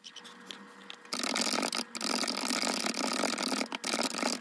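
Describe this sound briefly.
Typing on a mechanical keyboard.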